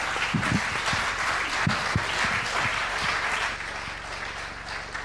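Audience applauding, the clapping thinning out toward the end, with two sharp thumps about two seconds in.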